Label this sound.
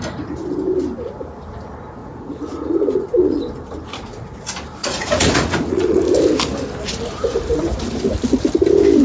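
pigeon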